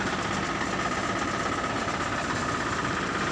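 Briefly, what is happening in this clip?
Fire truck's engine running steadily, a loud even machine drone that does not change.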